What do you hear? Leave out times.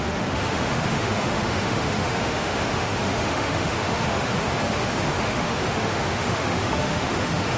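River rapids: white water rushing over and around rocks, a steady, unbroken rush.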